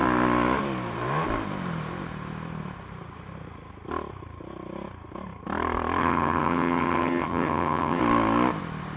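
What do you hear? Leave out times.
Honda 450 single-cylinder four-stroke dirt bike engine under hard throttle, revving up and falling back as it is ridden.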